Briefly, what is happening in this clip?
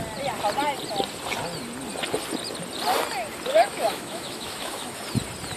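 Birds calling and chirping outdoors.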